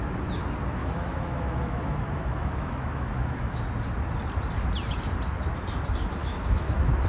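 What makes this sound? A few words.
bird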